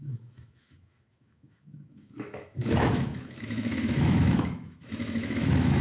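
Industrial sewing machine stitching through quilted fabric in two runs, the first starting about two and a half seconds in, with a brief stop between them. Before that, only quiet handling of the fabric as it is positioned under the presser foot.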